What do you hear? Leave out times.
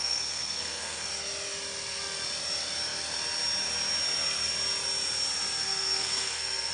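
E-flite Blade 400 electric collective-pitch RC helicopter in hover: a steady high-pitched motor and gear whine with the rotor's whir, its pitch sweeping up and down as the helicopter drifts about.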